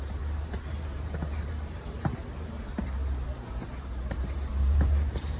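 Footsteps crunching in snow, one irregular step roughly every second, over a steady low rumble that swells about four and a half seconds in.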